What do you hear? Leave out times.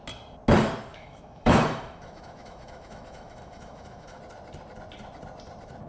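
Chinese cleaver chopping ginger on a round wooden chopping block.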